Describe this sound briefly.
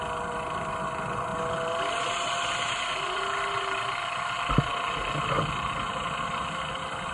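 Steady hum of a submersible's onboard machinery heard inside the cabin, holding several constant tones.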